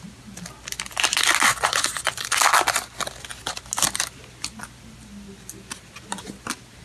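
Trading-card pack wrapper from a 2013 Panini Contenders football pack crinkling as it is torn open and pulled off the cards, for about two seconds, followed by a few soft clicks of the cards being handled.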